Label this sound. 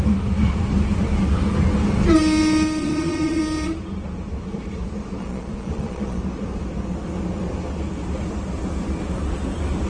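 subway train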